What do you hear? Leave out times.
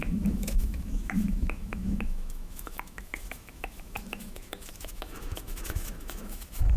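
Long, sharp fingernails clicking and tapping close to a microphone in quick runs.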